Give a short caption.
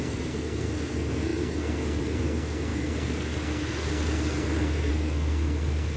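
Diesel-hauled passenger express train pulling slowly into the station along the platform.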